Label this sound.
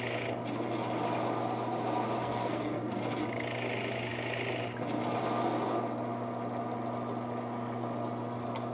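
drill press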